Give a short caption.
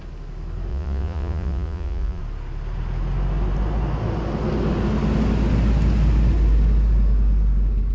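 1988 Toyota 4x4 van driving across a paved lot, its engine getting louder as it comes nearer, pitch rising and falling.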